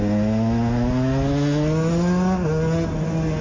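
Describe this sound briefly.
KTM EXC 125 two-stroke engine with an HGS exhaust, ridden hard: the revs climb and fall again and again as the rider opens and closes the throttle through the bends.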